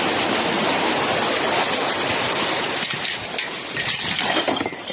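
Heavy rain pouring down, a dense steady hiss, with a few sharp knocks and clatters in the last couple of seconds.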